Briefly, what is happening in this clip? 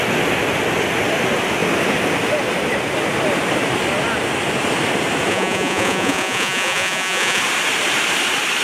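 Steady rushing of a muddy flash flood in a wadi, the torrent pouring through its channel and churning around a small bridge. The sound changes character a couple of times.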